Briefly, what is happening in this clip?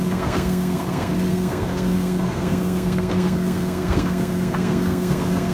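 Fishing boat's outboard motor running at a steady speed, a constant even hum, with wind buffeting the microphone.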